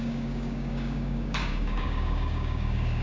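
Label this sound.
hum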